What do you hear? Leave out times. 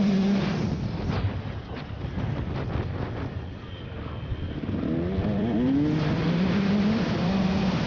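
KTM 150 SX two-stroke motocross engine ridden hard, revving up through the gears in repeated rising climbs and holding high revs on the straights.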